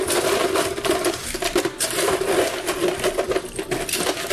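Small ice cubes clattering and clinking as they are scooped up, a fast run of small clicks and rattles.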